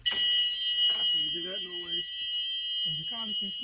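A school bus cab warning alarm sounds a steady, high-pitched tone that starts just after the ignition key is turned. The starter is locked out because an emergency-exit lock is engaged, so the engine will not crank.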